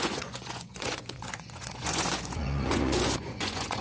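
Clear plastic bags around squishy toys crinkling and crackling in irregular bursts as they are handled and packed into a plastic tub. A low rumble joins in for about a second midway.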